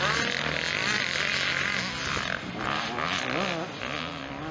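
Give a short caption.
Several motocross bikes racing on a dirt track, their engines revving up and down in pitch as riders accelerate and back off.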